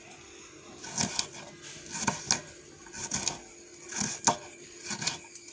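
Kitchen knife chopping raw green mango into small pieces on a wooden chopping board: irregular sharp taps of the blade striking the board, about two a second.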